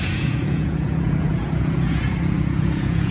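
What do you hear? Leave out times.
A motor engine running steadily at idle, a low even hum.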